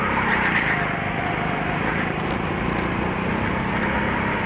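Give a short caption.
Go-kart's small engine running hard right under the driver, its note rising and falling as the kart speeds up on the straights and slows for the corners.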